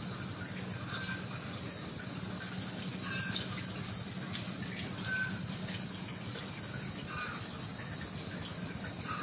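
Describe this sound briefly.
Insects making a steady, high-pitched drone.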